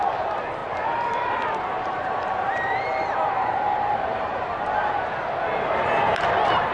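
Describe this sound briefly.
Ballpark crowd chatter and calls.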